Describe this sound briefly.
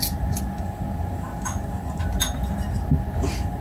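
Metal spoon scraping and knocking against a ceramic mixing bowl while stirring a thick coconut cake mixture.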